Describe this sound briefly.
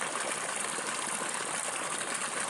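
Water gushing steadily from an irrigation outlet pipe and splashing into a running dirt channel.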